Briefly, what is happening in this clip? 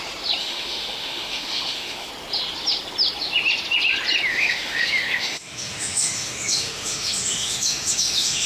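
Several songbirds chirping and singing in a dense chorus of rapid high chirps.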